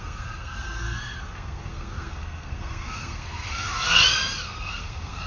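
Brushless motors of a BetaFPV Meteor75 75 mm whoop quadcopter whining, several pitches rising and falling together as the throttle changes in freestyle flight; the whine is loudest about four seconds in as it passes close by. A steady low rumble runs underneath.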